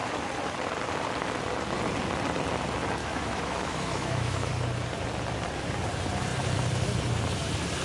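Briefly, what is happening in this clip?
Steady hiss of rain, with a car's engine passing close by.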